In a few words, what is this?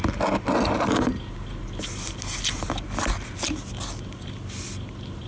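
slime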